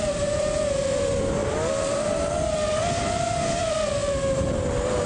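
250-size FPV racing quadcopter's brushless motors and propellers whining, heard from the onboard camera; the pitch wavers up and down with the throttle.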